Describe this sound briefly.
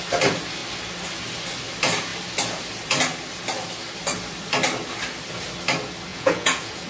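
Prawns sizzling in hot mustard oil in a frying pan; the sizzle starts suddenly as they go in and slowly eases.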